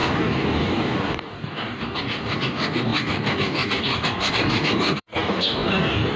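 Stainless steel rod being cut by hand with a hacksaw, quick steady rasping back-and-forth strokes. The strokes falter briefly about one and a half seconds in and break off abruptly about five seconds in.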